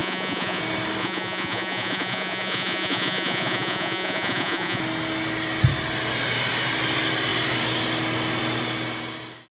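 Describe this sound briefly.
RIDGID wet/dry shop vacuum running steadily with a constant hum, with a single sharp click late on.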